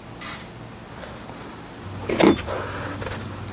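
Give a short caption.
Small steel chainring bolts clinking and jingling against each other, a metal parts dish and aluminium chainrings as they are picked out and fitted to a crankset, in scattered light metallic clicks.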